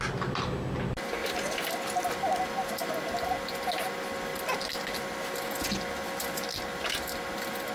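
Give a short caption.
Husky puppy eating dry kibble from a bowl.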